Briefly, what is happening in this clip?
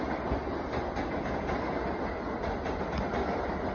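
New York City subway train running on the rails: a steady, loud rumble of wheels and traction gear, with faint irregular clicks of wheels over rail joints.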